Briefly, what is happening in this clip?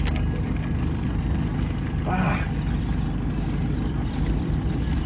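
Boat's outboard motor running steadily at low speed, a low hum.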